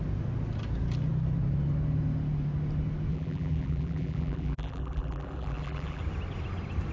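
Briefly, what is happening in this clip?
Motor vehicle engine running with a steady low hum, with wind noise on the microphone.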